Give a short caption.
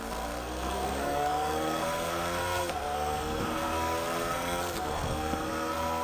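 Honda CBF500's parallel-twin engine at track speed, heard close up beside the engine over heavy wind noise.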